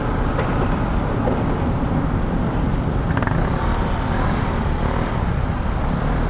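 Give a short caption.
Kawasaki NS200 single-cylinder motorcycle engine running at low speed while filtering between cars in slow traffic, with the steady noise of the surrounding traffic.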